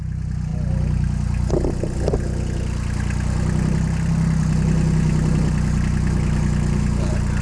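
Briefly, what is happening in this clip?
Small farm tractor engine running steadily as the tractor drives over a tilled field, its note dipping and changing pitch a few times.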